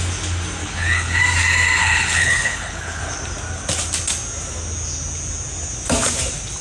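A rooster crowing once, a single crow of about a second and a half, followed near the end by two sharp knocks.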